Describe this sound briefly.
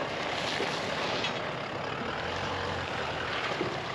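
Toyota LandCruiser 200 Series crawling down rock steps, its engine running at low revs with tyres grinding over the rock. Several sharp knocks and scrapes from the vehicle bumping on the rock cut through.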